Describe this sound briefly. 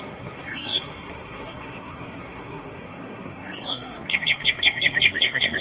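Outdoor garden ambience with a steady soft hiss and a few scattered bird chirps.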